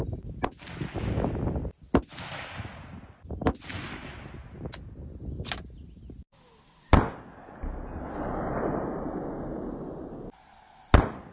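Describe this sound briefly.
Rifle shots from a 6.5 Creedmoor bolt-action, sharp cracks repeated through the span.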